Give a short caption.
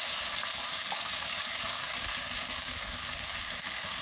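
A few light clicks as an egg is cracked.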